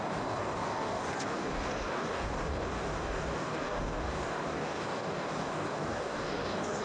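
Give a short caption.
Steady rush of river water flowing over a shallow, rocky riffle.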